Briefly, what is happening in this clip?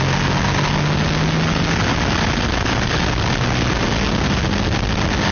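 Onboard sound of a Suzuki SV650's 645 cc V-twin engine at track speed, its note rising and falling with the throttle and gear changes, under loud wind rushing over the camera microphone.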